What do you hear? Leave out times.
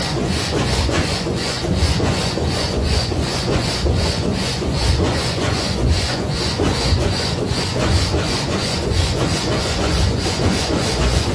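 Circa-1913 Turner Fricke four-cylinder stationary engine (13 x 13 in cylinders) running steadily, a fast, even beat of strokes that holds level throughout.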